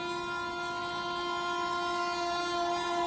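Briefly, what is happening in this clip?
WAP-7 electric locomotive's horn sounding continuously as the train approaches at speed, growing steadily louder.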